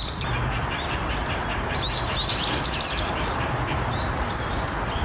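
Small birds chirping: a scatter of short, high chirps, busiest about two to three seconds in, over quiet outdoor ambience.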